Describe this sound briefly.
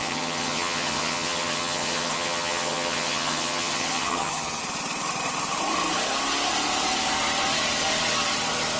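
A 57 cc single-cylinder four-stroke model gas engine running steadily and loudly while its throttle linkage is worked by hand.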